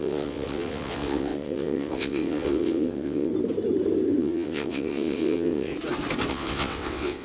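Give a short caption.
A flock of domestic pigeons cooing continuously, many calls overlapping into one steady low chorus. A few thumps break in.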